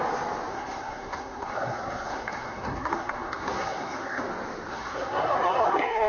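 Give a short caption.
Ice hockey play on an indoor rink: a steady rush of skates on the ice, with sticks and puck knocking and thudding now and then.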